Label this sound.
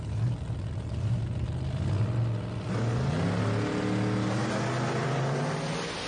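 race car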